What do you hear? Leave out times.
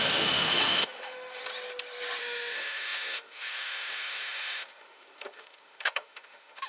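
Electric drill running in bursts while it drills out aluminium pop rivets.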